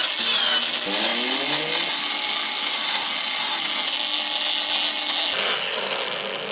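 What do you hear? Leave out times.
Handheld power tool cutting and grinding into wood. A few scattered knocks come first.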